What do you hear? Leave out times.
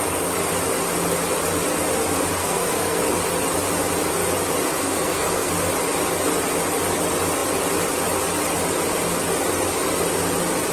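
Water spraying steadily from a handheld shower head: an even, unbroken rush of running water.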